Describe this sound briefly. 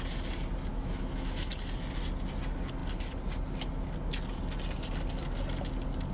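A car engine idling steadily, heard from inside the cabin as a constant low hum, with scattered short clicks and crackles from eating and handling food.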